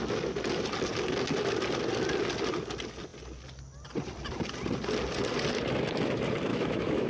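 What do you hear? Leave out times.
The hard plastic wheels of a child's pedal tractor and its long train of toy trailers rolling over a gravel track, making a steady rough noise.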